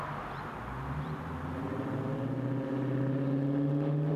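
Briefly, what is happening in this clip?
2016 Dodge Charger Scat Pack's 392 Hemi 6.4-litre V8 idling.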